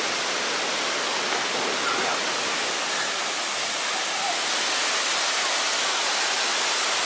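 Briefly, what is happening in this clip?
Waterfall cascading down a rock cliff: a steady, loud rush of falling water.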